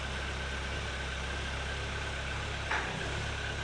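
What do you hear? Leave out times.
Propane-fuelled Hyster forklift engine idling steadily, with a thin steady whine above the engine hum. A few sharp clanks break in.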